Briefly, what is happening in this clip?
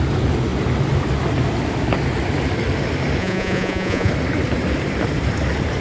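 Steady rushing of shallow water in a rocky creek, with a few faint taps of footsteps on stone.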